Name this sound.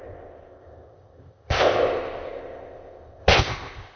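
revolver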